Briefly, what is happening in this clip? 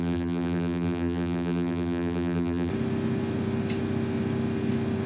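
Electric train running, heard from inside the driver's cab.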